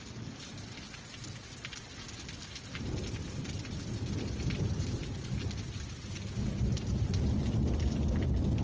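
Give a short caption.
Thunderstorm: steady rain hissing throughout.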